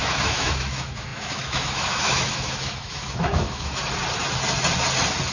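Tissue paper rustling steadily as it is pulled out of a gift bag.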